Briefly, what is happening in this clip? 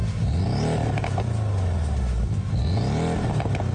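Porsche 718 Cayman GTS 2.5-litre turbocharged flat-four revved in about six quick blips at standstill through an A Performance valved cat-back exhaust. The first couple come with the exhaust valves closed (quiet factory mode). The rest come with the valves open, with pops as the revs fall.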